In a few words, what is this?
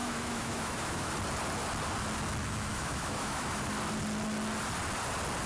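race car engine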